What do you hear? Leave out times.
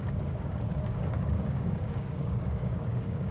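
A utility cart driving along a dirt track.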